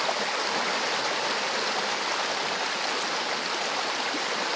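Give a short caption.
Shallow mountain stream rushing over rocks.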